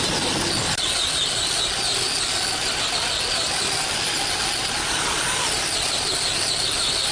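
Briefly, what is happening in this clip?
A machine running steadily with a high, wavering squeal.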